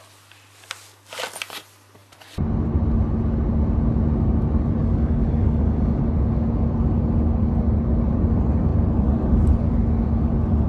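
Brief, irregular rustling of cloth and a canvas tote bag as things inside are handled. About two seconds in this cuts abruptly to the steady low rumble of a car driving on a highway, heard from inside the cabin, with a steady hum running under it.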